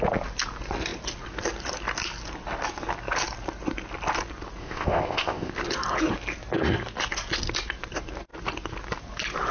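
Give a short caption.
Close-up chewing of a sticky glutinous rice dumpling (zongzi): wet, sticky mouth clicks and smacks come irregularly throughout as she bites and chews.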